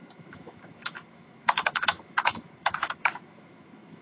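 Typing on a computer keyboard: several quick runs of keystrokes, stopping about three and a half seconds in.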